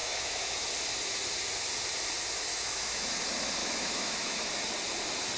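Loud, steady TV static: an even white-noise hiss with no tone in it.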